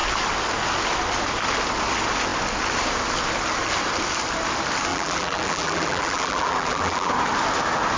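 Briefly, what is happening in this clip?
Tram running along its rails.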